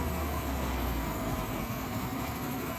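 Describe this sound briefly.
Steady mechanical background rumble and hum.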